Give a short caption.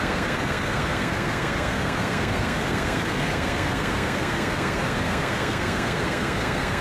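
Twin 70 mm electric ducted fans of an E-flite Su-30 model jet in flight, heard from on board along with the rush of air. It is a loud, steady, hiss-like noise that holds at one level throughout.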